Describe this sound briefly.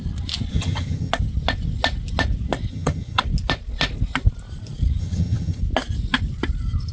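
Ceramic tile pieces tapped over and over with a wooden-handled hammer, bedding them into wet mortar.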